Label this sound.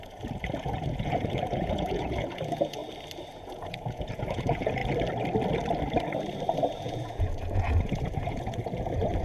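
scuba bubbles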